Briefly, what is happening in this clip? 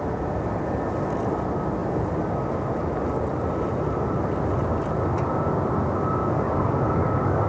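Boeing 757-200's two Rolls-Royce RB211-535E4B turbofans on approach and landing: a steady jet rumble with a high whine, growing louder as the aircraft comes closer and rolls out on the runway.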